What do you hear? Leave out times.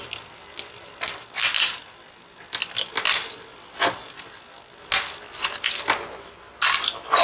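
Irregular small clicks, crinkles and scrapes of hands working on a laptop's plastic display casing and its cables.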